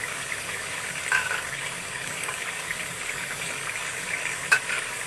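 Chicken pieces simmering in oil and their own juices in a cooking pot: a steady bubbling hiss with light crackle. A short click about four and a half seconds in.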